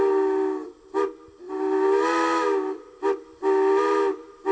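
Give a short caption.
Steam whistles on a stand fed with steam from a steam locomotive, sounding a chord of several notes with steam hiss.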